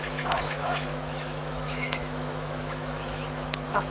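Waterhole ambience: a steady low hum with a few short bird calls and sharp clicks scattered through.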